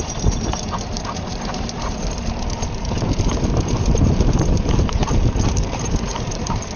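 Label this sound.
dog paws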